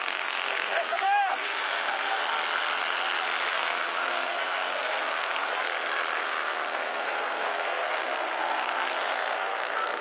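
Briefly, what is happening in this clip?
Several dirt-track racing buggies' engines running at high revs together, their pitches overlapping and rising and falling as the cars accelerate and lift through the corners.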